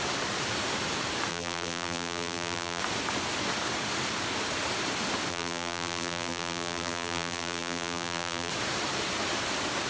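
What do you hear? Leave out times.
A rocky forest stream rushing over small cascades.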